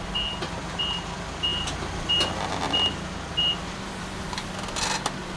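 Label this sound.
forklift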